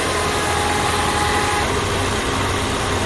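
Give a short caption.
Ford Mustang engine idling steadily with the hood open, heard close over the engine cover while it still runs on its old spark plugs. A sound meter held there reads about 82 dB C-weighted.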